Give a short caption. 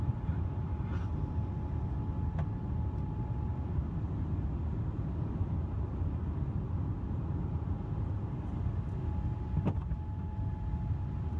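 Cabin noise of a Boeing 787-8 at takeoff power climbing out after liftoff.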